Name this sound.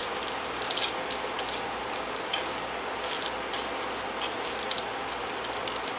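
frying food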